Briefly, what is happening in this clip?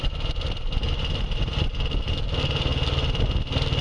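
A vintage motorcycle's engine running as it rides along at a steady speed, heard from the rider's seat, with a steady high whine running through it.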